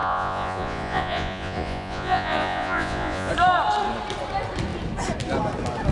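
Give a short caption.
Voices calling and chattering in an echoing school gymnasium during a volleyball game, with a few sharp thumps of the ball being hit or bouncing on the floor.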